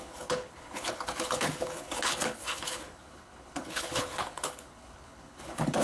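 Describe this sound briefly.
Kitten at rough play with its toys: bouts of scratching, rustling and light knocks that come and go.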